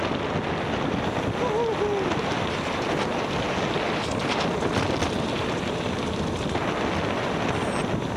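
Steady rush of wind on the microphone of a bicycle riding at speed, with a brief wavering tone about one and a half seconds in.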